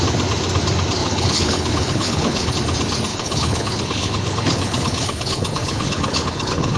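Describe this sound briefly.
Isuzu heavy truck's diesel engine running as the tractor-trailer moves slowly, heard from inside the cab as a steady low rumble.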